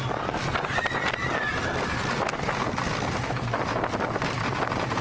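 Intamin mine train roller coaster running at speed along its steel track, heard from the front seat: steady wind noise on the microphone over the rumble of the train's wheels.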